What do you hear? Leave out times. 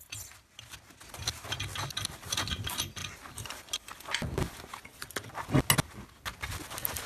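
A black cast nut being twisted by gloved hands along a threaded leadscrew, with irregular clicks, creaks and scraping of the nut on the thread and the clamped metal.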